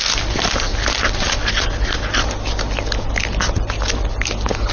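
A cat chewing on a hard dried treat stick: quick, irregular crunches, a few each second.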